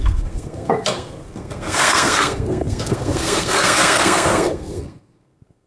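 Wet lame blade slicing across the floured skin of a sourdough boule, scoring a crosshatch: scratchy rasping strokes, with a couple of small clicks early on from the hands and blade on the floured wooden peel. Two longer, louder rasping stretches come about two and four seconds in, and the sound cuts off suddenly about a second before the end.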